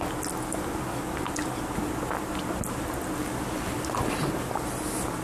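A man chewing food close to a clip-on microphone, with scattered small wet mouth clicks over a faint steady hum.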